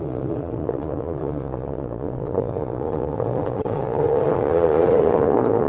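Steady wind and road noise of a bicycle ride picked up by a bike-mounted camera, with a car growing louder about three and a half seconds in, its faint hum rising and then falling.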